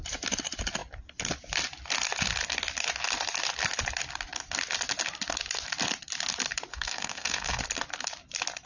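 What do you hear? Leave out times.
A LEGO minifigure blind bag being torn open and crinkled while it is handled, in long rustling stretches with small clicks.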